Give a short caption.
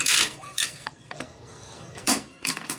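Sharp, irregular metal clicks and clanks as pliers work on a rusty bicycle frame and a rusted mudguard is pulled free and rattles against it.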